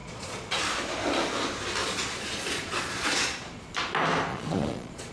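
A long cardboard shipping box being opened by hand: packing tape and cardboard tearing, rustling and scraping. The loudest moment is a sharp rip about four seconds in.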